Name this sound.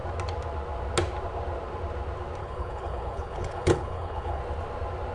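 screwdriver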